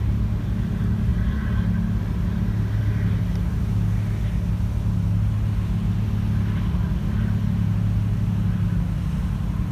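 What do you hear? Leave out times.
Steady low drone of a ferry's engines heard from on board, even throughout.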